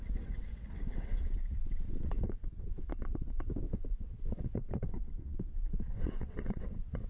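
Wind buffeting the microphone in a heavy, uneven rumble, with a run of irregular clicks and knocks through the middle, typical of footsteps and gear on a hiking trail.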